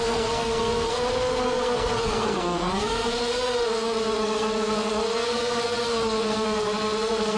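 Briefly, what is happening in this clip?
Brushless motors and propellers of a ZMR250 racing quadcopter (2204 2300kv motors), heard up close from its onboard camera: a steady buzzing whine whose pitch wavers with the throttle.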